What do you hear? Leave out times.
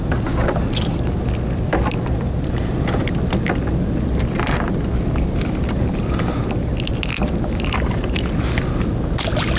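Water lapping and splashing against a fishing kayak's plastic hull on the open sea, over a steady low rumble, with scattered small clicks and taps.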